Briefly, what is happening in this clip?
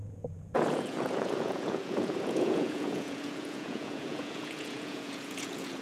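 Muffled underwater sound picked up by a GoPro in a submerged bottle fish trap: low rumbling with irregular knocks and bumps.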